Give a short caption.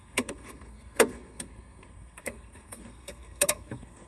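Hands working the wiring inside a gas-pack HVAC unit's control panel: scattered clicks and knocks of wires, terminals and sheet metal.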